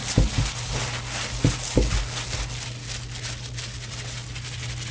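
Gloved hand packing and patting seasoned flour onto a turkey leg in a stainless steel bowl, a dry rustling with a few soft knocks against the bowl in the first two seconds, then the floured leg shaken over the bowl. A steady low hum runs underneath.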